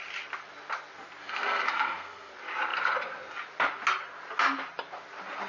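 Kitchen handling sounds at the stove: stretches of rustling broken by a series of sharp clicks and knocks of cookware and utensils, the loudest about two-thirds of the way through.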